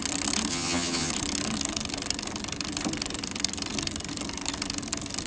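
A 10-speed bicycle pedaled slowly: the chain and drivetrain run steadily with a fast, fine ticking over a low hum.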